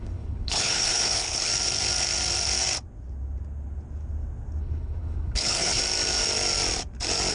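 Cordless power ratchet running on an extension and socket, driving down a hose clamp screw on a silicone air compressor intake hose. It gives one run of about two seconds, a pause, then a run of about a second and a half and two short bursts near the end, like a fastener being snugged up.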